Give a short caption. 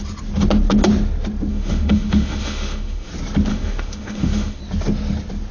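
Plastic engine-bay cowling and intake duct being handled and pushed into place: scattered clicks and knocks.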